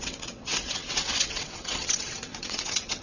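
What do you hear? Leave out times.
Rummaging through packets: irregular rustling and crinkling of plastic with scattered clicks and knocks, coming in spells with quieter gaps between.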